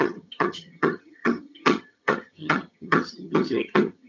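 A person's voice repeating one short, clipped syllable over and over in an even rhythm, about two or three times a second.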